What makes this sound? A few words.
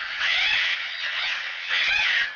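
cockatoo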